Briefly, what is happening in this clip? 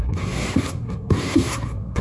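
Broom sweeping a wooden floor into a plastic dustpan: repeated swishing strokes of the bristles, with about six sharp knocks spread through.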